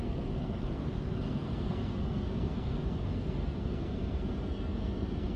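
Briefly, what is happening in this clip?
Automatic car wash air dryer blowing steadily and loudly onto the car, heard from inside the cabin.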